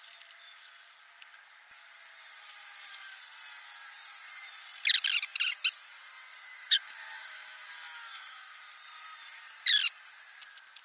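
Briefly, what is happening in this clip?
Handling noise from working on a small sheet-metal furnace shell lined with ceramic wool.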